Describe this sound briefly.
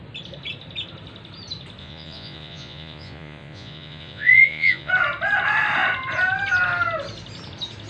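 Short, high small-bird chirps scattered through.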